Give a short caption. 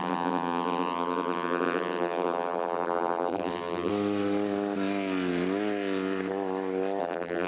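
Fiat 126's air-cooled two-cylinder engine driven hard in a race run, its note climbing under acceleration and dropping at each lift-off and gear change over and over. The sound jumps abruptly a few times.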